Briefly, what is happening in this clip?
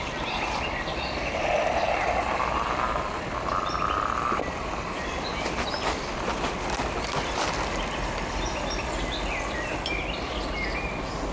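Electric 1:10 motor-on-axle rock crawler driving over a rocky stream bed.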